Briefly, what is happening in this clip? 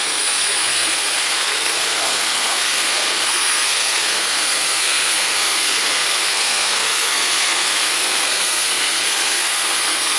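AMT model gas turbine jet engine (about 45 lb thrust) running on a test bench: a loud, steady rushing hiss with a high thin turbine whine.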